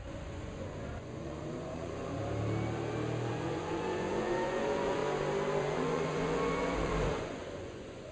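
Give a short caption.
Whipple-supercharged V8 of a Holden SS Commodore on a chassis dyno, revving up steadily at full throttle in a power run.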